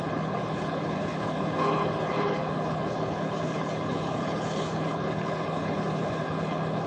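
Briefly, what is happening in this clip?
Garbage truck engine running steadily out of sight.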